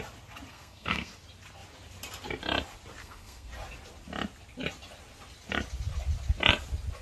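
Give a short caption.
Domestic pigs grunting.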